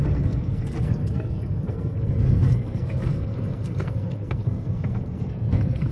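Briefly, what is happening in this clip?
Car driving on a rough dirt road, heard from inside the cabin: a steady low rumble of engine and tyres with scattered clicks and rattles from the bumpy surface.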